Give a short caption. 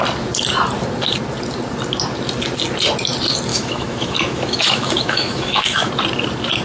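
Close-miked eating: continuous chewing and biting, with many short, wet clicks and smacks.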